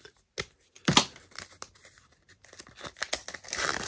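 Foil wrapper of a Panini Mosaic trading-card pack torn open, with a sharp rip about a second in. The wrapper crinkles near the end as the cards are slid out.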